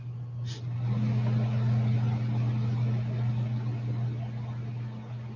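A steady low motor hum that starts suddenly and keeps running, with a rushing noise that swells over the first two seconds and then slowly fades. A brief click comes just before the swell.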